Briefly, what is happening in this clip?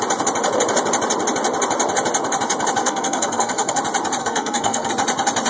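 Ride-on scale live steam locomotive running along a miniature railway track.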